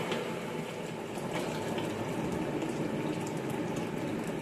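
Water boiling for pickle brine: a steady bubbling hiss with faint scattered ticks.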